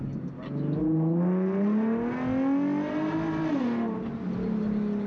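Nissan 370Z's 3.7-litre V6 accelerating hard, its revs climbing steadily for about three seconds, then dropping sharply at an upshift about four seconds in and holding steady in the next gear.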